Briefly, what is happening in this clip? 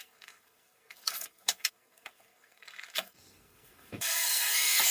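Wires and cables rubbing and scraping, with small plastic clicks and knocks, as they are handled and pulled through a plastic electrical enclosure.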